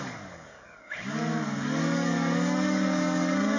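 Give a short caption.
Propellers of a large three-rotor model aircraft running together with a loud, multi-tone hum.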